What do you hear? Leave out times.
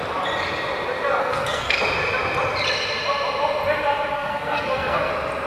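Indoor five-a-side football game in a large sports hall: players shouting to each other, with echo, and the ball thudding and bouncing on the wooden court again and again.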